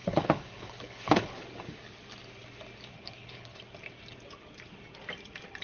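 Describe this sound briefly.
Diced carrots sizzling in a nonstick skillet while liquid is poured in and stirred. There are small clicks and scrapes of a spatula throughout, and a few sharp knocks against the pan.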